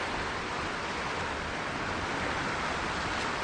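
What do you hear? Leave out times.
Steady rush of wind and surf, with wind rumbling on the microphone.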